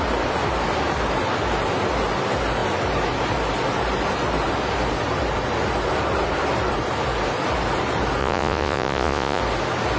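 Steady rushing noise of water and wind with no distinct engine tone, over an irregular low rumble.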